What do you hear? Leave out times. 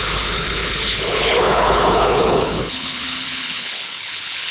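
Sandblasting nozzle blasting abrasive at a stone wall.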